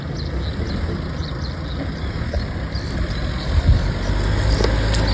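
Mahindra Thar 4x4's engine running, a low rumble that grows louder over the last couple of seconds, with a thump about three and a half seconds in.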